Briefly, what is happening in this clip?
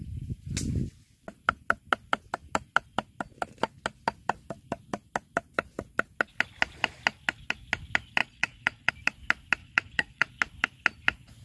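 Steel cleaver chopping meat on a wooden chopping block.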